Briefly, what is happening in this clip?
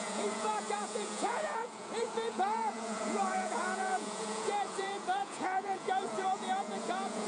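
A pack of Rotax Max 125 single-cylinder two-stroke kart engines racing past, many engines overlapping, their pitch repeatedly rising under acceleration and falling off for the corners.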